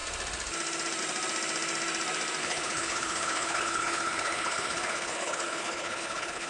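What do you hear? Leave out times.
SunJoe battery-powered reel mower running, its electric motor spinning the cutting reel with a steady whine as it cuts overly tall Bermuda grass. The pitch of the whine shifts a few times.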